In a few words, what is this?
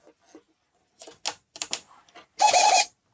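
servo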